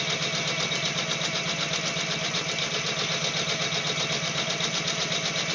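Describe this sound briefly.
Computerized embroidery machine running steadily as it stitches a design.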